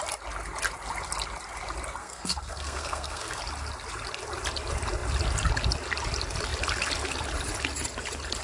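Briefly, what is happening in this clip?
Shallow water trickling along a sandy channel.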